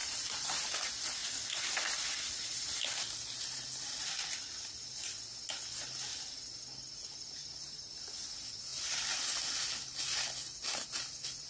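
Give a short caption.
Rice stalks and leaves rustling as upland rice heads are cut by hand with small scissors and gathered into a bundle, with scattered faint snips and crackles.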